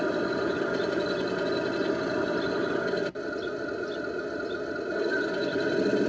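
Simulated engine idle from an RC M1A2 Abrams tank model's sound unit, running steadily, with a brief break a little past the middle.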